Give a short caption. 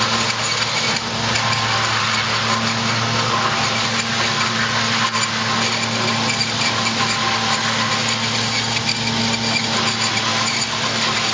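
New Holland forage harvester cutting and chipping willow coppice: a steady engine drone under a broad rushing noise of the machine at work.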